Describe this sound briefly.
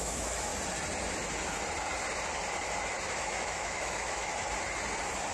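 Renfe Class 447 electric commuter train running past on the rails: a steady rumble and rush of wheels with a faint high whine.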